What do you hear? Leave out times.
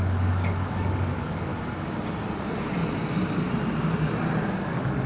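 The 4.1-litre V8 of a 1985 Cadillac Fleetwood Brougham idling steadily, heard from the open engine bay as a low, even hum. A few light ticks sound now and then.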